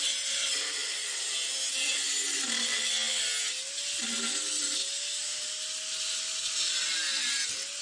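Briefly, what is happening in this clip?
Angle grinder cutting through perforated steel angle stock: the motor's whine sags in pitch each time the wheel bites into the metal and recovers as the pressure eases.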